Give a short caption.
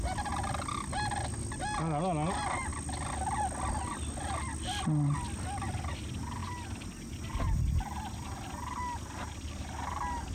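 A flock of sandhill cranes calling.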